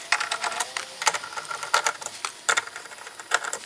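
A hand ratchet clicking in quick, uneven runs as the screws holding a truck's door speaker are backed out.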